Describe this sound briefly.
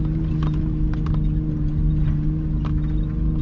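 Interior sound of a 4x4's engine running as it drives a rough dirt track.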